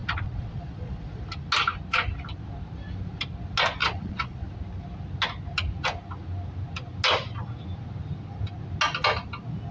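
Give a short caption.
Sharp metallic clicks and taps, singly and in short clusters at an uneven pace, from a ring spanner working the bolts of a steel radiator support panel.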